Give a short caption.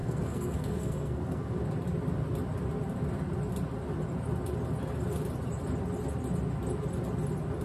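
Brewery grain mill running steadily, crushing malt fed from its hopper: a continuous, even mechanical grinding noise.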